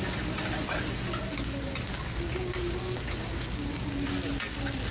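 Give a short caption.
Food frying and sizzling in hot oil, with a metal utensil stirring and clicking against the pan now and then.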